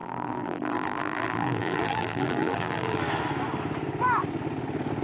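Dirt bike engine revving in rising and falling surges, with a brief high-pitched sound a little past four seconds.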